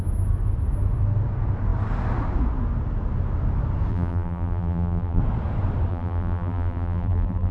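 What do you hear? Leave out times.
Road noise of a car being driven on city streets: a steady low rumble, with three louder swells of traffic noise spread across the stretch.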